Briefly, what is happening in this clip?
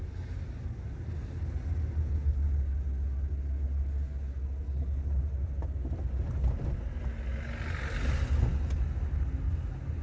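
Car driving, heard from inside the cabin: a steady low road and engine rumble.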